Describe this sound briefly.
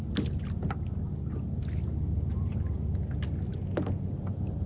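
Small waves lapping against a fishing kayak's hull over a steady low rumble that swells and fades, with a few scattered sharp clicks and knocks.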